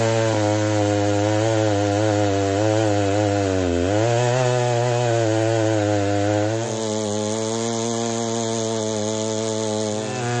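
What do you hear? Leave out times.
Chainsaw held at full throttle while cutting through a large log into thin discs, a steady engine note.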